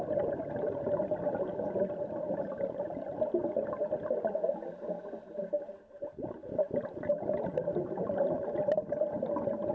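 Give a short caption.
Underwater bubbling and hiss of scuba divers' regulator exhaust, heard through the water.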